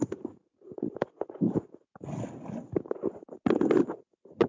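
Handling noise from a phone used as the camera: irregular scrapes, taps and knocks on its microphone as it is picked up and moved.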